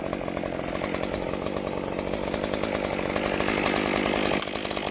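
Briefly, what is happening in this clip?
Chainsaw idling steadily.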